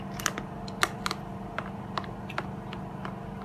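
A metal spoon clicking and tapping against a plastic bowl of Golden Morn cereal, about eight sharp, irregular clicks over a few seconds, over a steady background hum.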